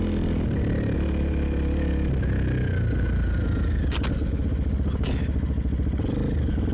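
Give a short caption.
Motorcycle engine pulling away.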